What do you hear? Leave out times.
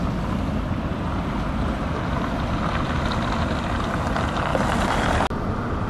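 Wind buffeting the microphone over a low outdoor rumble.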